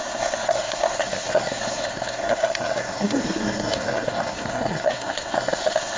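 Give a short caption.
Underwater sound of a scuba diver breathing through a regulator.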